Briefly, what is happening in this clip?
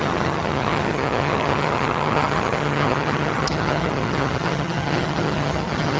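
Steady city road traffic: vehicle engines running and passing without a break.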